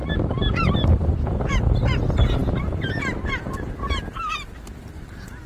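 A flock of gulls calling: many short, overlapping squawks that bend up and down in pitch, over a steady low rumble. The calls die away about three-quarters of the way through.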